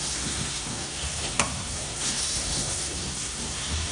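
Marinated chicken quarters sizzling steadily on a charcoal grill, with a single sharp click about one and a half seconds in.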